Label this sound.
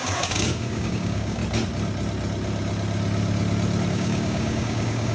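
diesel engine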